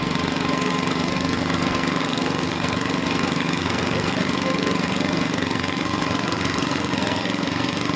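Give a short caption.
Garden pulling tractor's engine idling steadily with a rapid, even firing beat.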